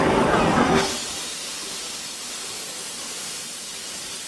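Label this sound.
steam locomotive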